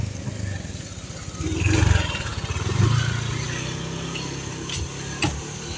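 Low rumble of a vehicle engine running, swelling about one and a half seconds in, with two sharp knocks near the end.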